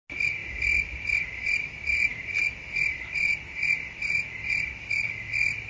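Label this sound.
cricket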